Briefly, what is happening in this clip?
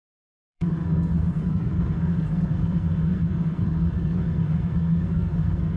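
Steady road and engine rumble heard from inside a moving car.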